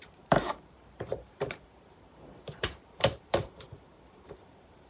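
A silicone spatula scraping thick cake batter off a stopped stand mixer's beater: a string of faint, irregular light taps and scrapes.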